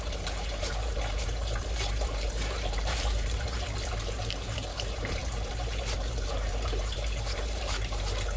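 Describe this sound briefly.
Knife scraping the ridges and green skin off a luffa gourd.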